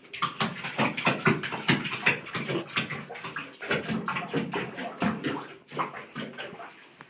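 A small dog paddling its legs in shallow bathtub water, making quick rhythmic splashes several times a second that tail off near the end.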